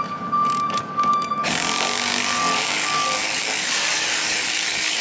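Pneumatic air ratchet on a long extension unscrewing the brake-hose bracket bolt on the rear suspension knuckle. A few short clicks and spurts, then it runs steadily for about three and a half seconds with a loud air hiss before cutting off suddenly.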